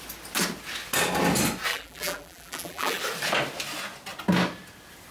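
Shop clatter: a string of separate knocks and clunks, from the table saw's rip fence being set aside and the wooden crosscut sled being picked up. The heaviest, deepest thump comes about four seconds in.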